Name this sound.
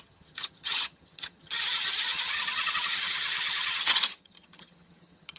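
cordless driver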